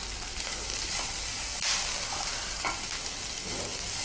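Chopped onions with ginger and garlic frying in oil in a nonstick pan, a soft steady sizzle as they are stirred with a silicone spatula. A sharp tap of the spatula against the pan comes about two seconds in, with a couple of lighter taps about a second later.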